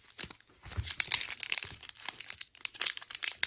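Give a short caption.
Foil wrapper of a football trading-card pack being torn open and crinkled in the hands, with irregular crackling and tearing throughout.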